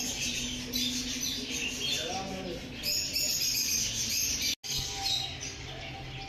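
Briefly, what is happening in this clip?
A brood of young cockatiel chicks chirping and calling continuously in high, scratchy peeps, louder in spells.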